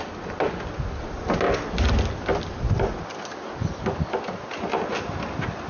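Hollow knocks and thuds from an empty plastic 55-gallon drum being handled, with a few sharp knocks, the loudest a deep thud about one and a half seconds in, then lighter ticks.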